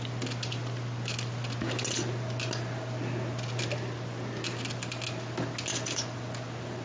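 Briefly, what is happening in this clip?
Small plastic clicks and taps as a squeeze bottle of white glue is pressed and its nozzle touches the ties of HO-scale model railroad track.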